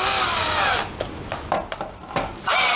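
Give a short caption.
Cordless drill driving a blind-rivet adapter, running in three short bursts as rivets are set into a metal panel, with clicks and knocks between the bursts. The motor's pitch wavers during the first, longest burst.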